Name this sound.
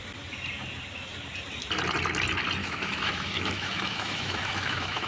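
running water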